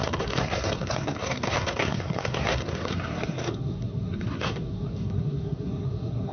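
Paper sleeve of saltine crackers crinkling and rustling as it is opened and a cracker is pulled out; the crinkling stops about four seconds in.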